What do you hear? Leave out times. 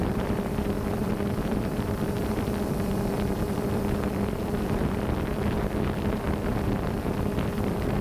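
DJI Phantom 2 quadcopter's motors and propellers humming steadily as it flies, recorded by the GoPro it carries, with wind rushing over the microphone.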